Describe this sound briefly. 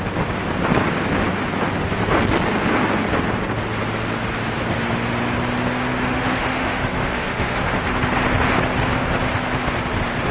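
Heavy wind rush buffeting the microphone of a camera mounted on a sport bike riding at speed, with the engine's low hum underneath, rising and falling a little with the throttle.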